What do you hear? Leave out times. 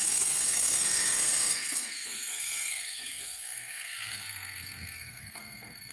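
Power saw cutting tile for the baseboard.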